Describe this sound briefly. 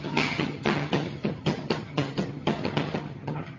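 Construction-site clatter from work on steel rebar and plywood formwork.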